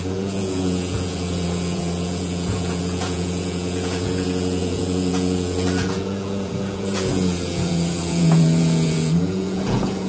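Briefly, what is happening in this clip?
Bench grinder motor running with a steady hum whose pitch dips and recovers a few times. Scraping noise from cleaning a turbocharger wheel by hand at the wire wheel comes and goes.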